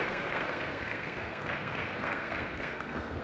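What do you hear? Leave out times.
Applause from spectators in the hall, slowly dying away.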